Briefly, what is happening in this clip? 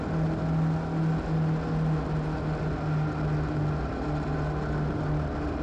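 Legends race car's four-cylinder Yamaha motorcycle engine, heard from inside the cockpit, running at steady racing revs on track, with a few brief dips in its note.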